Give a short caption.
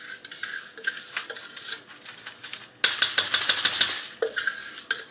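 A utensil scraping and clinking against a glass mixing bowl as buttered Oreo crumbs are turned out into a foil-lined pan. There are scattered clinks.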